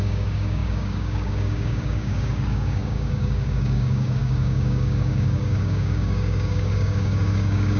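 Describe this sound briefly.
Ferris stand-on zero-turn mower engines running under load while cutting grass: a steady drone whose pitch steps up and down a few times.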